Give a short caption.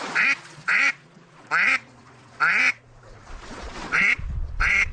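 Zink mallard duck call blown in a series of short, nasal hen-mallard quacks to draw passing ducks to the decoys.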